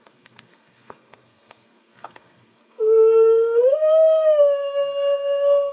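A long howl starts about halfway through: one pitched tone that rises in pitch, then holds steady for about three seconds before stopping.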